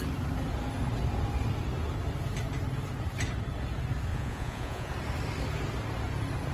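Steady low rumble of passing street traffic, with a couple of faint clicks.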